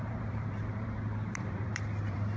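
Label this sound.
remote button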